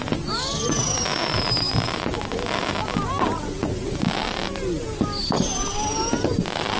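Consumer fireworks going off: scattered sharp cracks and pops, two high whistles that slide slowly downward, each lasting about a second, and short bursts of hiss from the burning effects.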